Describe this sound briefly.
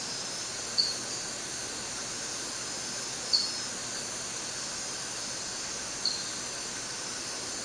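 Rainforest insect chorus, a steady high-pitched hiss.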